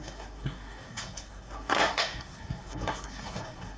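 Trading cards being handled on a table: a few soft taps and slides, with one louder scrape about two seconds in.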